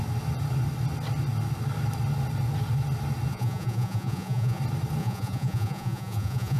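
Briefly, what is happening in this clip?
Steady low hum with a few faint, light clicks of small plastic locomotive parts being handled.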